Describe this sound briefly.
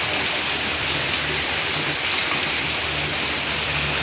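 Rain falling steadily and hard, with water running off the edge of a tiled roof.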